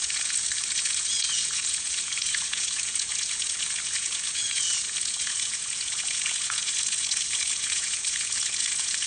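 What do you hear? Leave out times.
A pond fountain's jet of water splattering onto the pond surface, a steady hiss of spray.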